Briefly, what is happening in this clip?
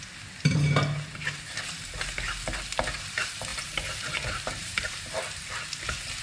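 Stir-fry sizzling in a frying pan while a spatula stirs and scrapes, with frequent quick clacks against the pan.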